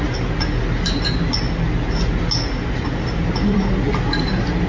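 Metal spoon clinking lightly against a small bowl, a handful of short sharp clinks at uneven intervals, the loudest about halfway through, over a steady low background hum.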